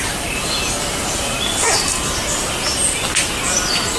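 Outdoor ambience by open water with a steady low rumble of wind on the microphone. A short animal call comes about two seconds in, and a brief, sharper call near the end is the loudest sound.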